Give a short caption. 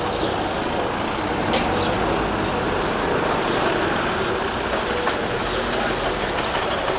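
Street traffic going by.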